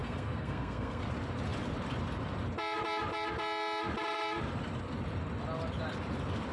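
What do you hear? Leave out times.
Steady engine and road rumble inside a moving bus.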